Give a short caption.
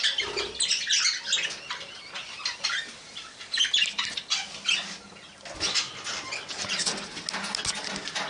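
Budgerigars chattering and chirping in irregular, overlapping bursts.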